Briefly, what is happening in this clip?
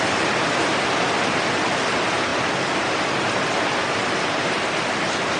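Heavy rain pouring down steadily, a dense, unbroken hiss of downpour on a wet concrete patio and lawn.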